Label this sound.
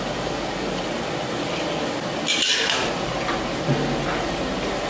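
spatula stirring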